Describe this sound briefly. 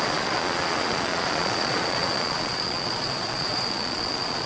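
Steady rush of running stream water, with a continuous high-pitched insect trill held on one note above it.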